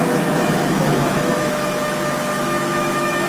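MultiCam 5000 series CNC router gantry traversing along the table to its park position, a steady machine noise with a few held tones that grows slightly quieter as it moves off.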